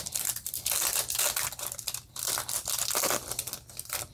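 Foil Yu-Gi-Oh booster pack wrapper being torn open and crinkled by hand: an irregular run of crackling rustles that dies away about four seconds in.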